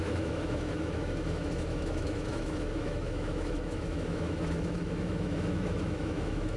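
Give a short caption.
Scania N250UD double-decker bus heard from inside on the move: its five-cylinder diesel running low beneath a steady, loud rush and hum of the air-conditioning unit, which largely covers the engine.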